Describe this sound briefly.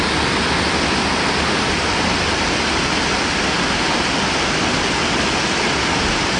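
Water pouring over a low weir into a pond: a steady, even rush of falling water.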